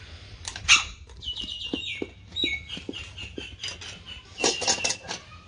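A wooden spoon tapping and scraping against an opened tin can and a steel dog bowl, with a sharp tap about a second in. Runs of short, high chirping calls come twice over the tapping.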